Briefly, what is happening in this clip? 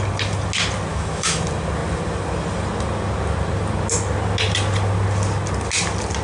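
Clear homemade water slime being squeezed and poked, giving irregular sharp wet pops and clicks as air pockets in it burst, a dozen or so with uneven gaps, a few much louder than the rest.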